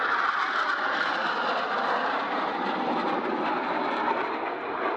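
Jet noise from a formation of Northrop F-5E Tiger II jets, each powered by twin J85 turbojets, flying overhead. It is a steady, loud rush that eases off gradually and drops a little more about four and a half seconds in.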